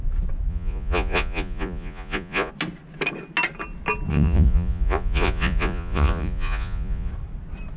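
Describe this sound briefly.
Sharp metallic clicks and clinks of hand tools and metal parts being worked in an engine bay.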